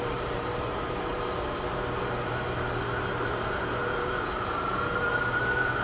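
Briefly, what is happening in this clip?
Steady traffic hum.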